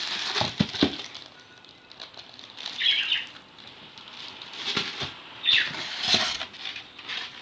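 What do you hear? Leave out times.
Vacuum cleaner packaging being handled during unboxing: plastic wrap rustling and crinkling in irregular bursts, with a few knocks as parts are moved in the cardboard box.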